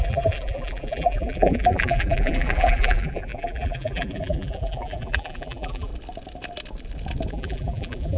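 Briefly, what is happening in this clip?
Underwater sound picked up by a camera held below the surface while snorkelling: muffled, shifting water sloshing and bubbling with low rumbling and scattered clicks.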